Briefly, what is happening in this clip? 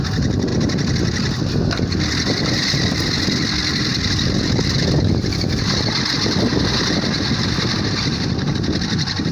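Tractor engine under load driving a Vogel & Noot TST 300 mulcher.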